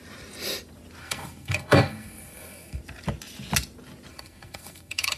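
Handling noise as a handheld gem tester and jewelry are picked up and set down on a table: a few light clicks and knocks, the loudest a single knock about one and a half seconds in, with a brief plastic-bag rustle near the end.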